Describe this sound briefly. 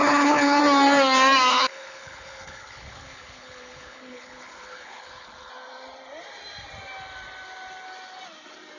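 RC speed boat motors running at high speed.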